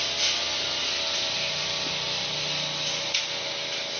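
Steady machine hum and hiss of workshop background noise, with a few light clicks and scrapes as the metal cover of a fuel injection pump timer is pressed into its housing by hand.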